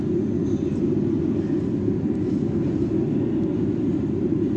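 Steady low rumble of a ventilation fan, even in level and without breaks.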